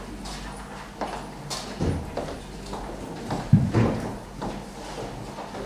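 Irregular footsteps, knocks and shuffling as people move about a meeting room, with a few brief murmured voices.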